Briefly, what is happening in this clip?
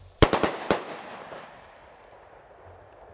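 Widow Maker consumer fireworks cake firing aerial shells.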